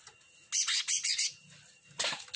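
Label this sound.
songbird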